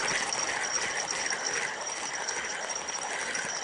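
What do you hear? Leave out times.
Fishing reel being cranked to wind in line after a bite.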